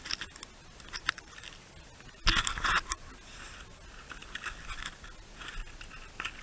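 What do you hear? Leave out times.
Muffled clicks, scrapes and knocks picked up by a camera underwater in its housing, over faint steady water noise.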